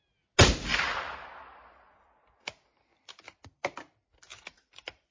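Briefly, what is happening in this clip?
A single suppressed .308 rifle shot, loud and sudden.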